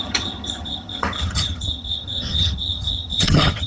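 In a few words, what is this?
cricket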